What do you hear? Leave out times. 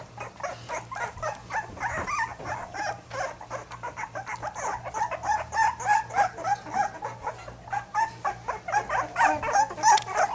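Pitbull puppies yelping and whining in quick, high cries while they wrestle.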